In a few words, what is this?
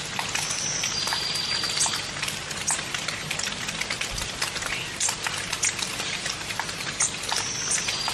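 rain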